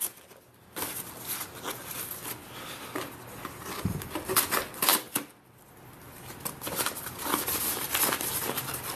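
Paper mailer torn open by pulling its tear strip, with a loud rip at the start, followed by irregular crinkling and rustling of the stiff paper as it is opened by hand.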